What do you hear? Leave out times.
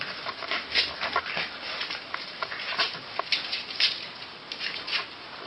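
Puppies' claws and paws pattering and clicking irregularly on a tiled floor as they scuffle over a plush toy, with scattered scrapes and knocks.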